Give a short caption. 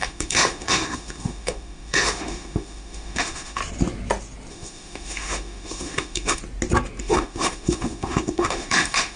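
Silicone spatula scraping and tapping against stainless steel mixing bowls as vanilla cream mixture is stirred and whipped cream is scraped from one bowl into another.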